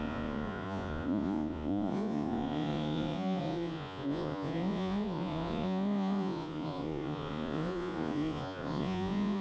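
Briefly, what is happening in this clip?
Motocross dirt bike engine, heard from on the bike, revving hard and falling back over and over as it is ridden around a dirt track.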